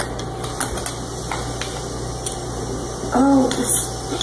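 Metal spoon scooping in a glass condiment jar: a few light clicks and scrapes of the spoon against the glass. A short vocal sound from one of the kids, about three and a half seconds in, is the loudest moment.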